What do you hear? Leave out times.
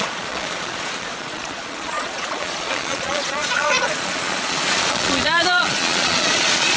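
Low sea waves washing and breaking in shallow surf.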